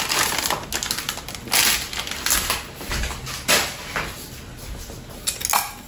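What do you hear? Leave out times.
Plastic noodle bag crinkling in irregular bursts as bundles of egg noodles are pulled out and dropped into a pot of boiling water, over the steady sound of the water.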